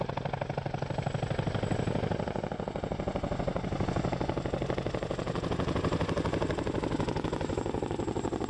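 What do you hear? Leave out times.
Helicopter running close by, its rotor giving a fast, even chop, with the pitch slowly falling and rising.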